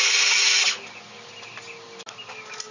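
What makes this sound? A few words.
mill-drill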